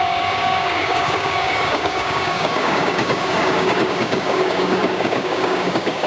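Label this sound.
train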